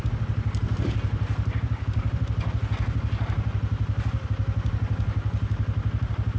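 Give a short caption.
Diesel engine of a Tigercat knuckleboom log loader running steadily under load while it handles pine logs.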